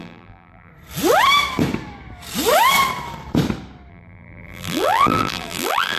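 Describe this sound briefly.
Wild Bear 200-gram firework cake firing a volley of whistling shots.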